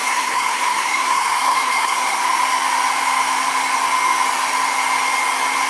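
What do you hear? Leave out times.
Handheld hair dryer running steadily, a constant rush of air with a steady hum and whine, blowing over wet alcohol ink on paper.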